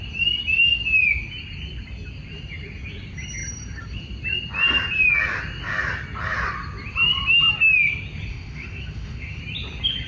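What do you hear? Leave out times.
Forest birds chirping, with repeated short downslurred whistles over a faint steady high buzz.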